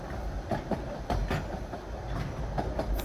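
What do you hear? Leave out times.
Narrow-gauge railway carriage running along the track, heard from on board: a steady loud rumble with clicks and clatter from the wheels on the rails.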